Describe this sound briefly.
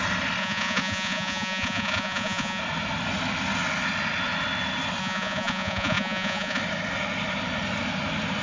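The Claas Jaguar 970 forage harvester's MAN V8 engine running steadily under load while it chops maize, with the drone of the chopper and crop blower.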